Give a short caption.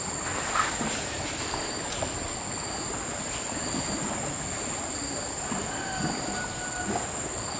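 Insects calling: a steady high-pitched trill throughout.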